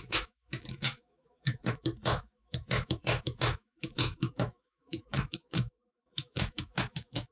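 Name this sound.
magnetic balls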